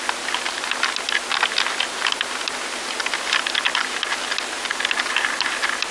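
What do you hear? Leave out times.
Grain weevil (Sitophilus granarius) larvae inside barley kernels, picked up by a high-sensitivity sensor.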